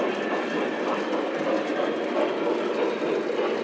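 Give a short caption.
Several large model trains running at once on metal track: a steady rumble of wheels and motors with faint, irregular clicking.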